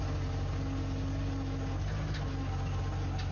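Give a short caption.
1948 Bedford truck's six-cylinder engine running at a steady speed while the truck is driven, heard from the cab.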